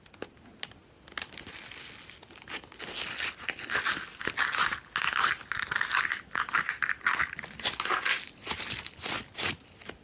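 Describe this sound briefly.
Foam-bead slime (floam) being squeezed and pressed by hand, giving dense crackling and popping clicks.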